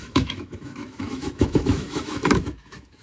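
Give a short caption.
Cardboard kit-box lid being lifted and slid off the box.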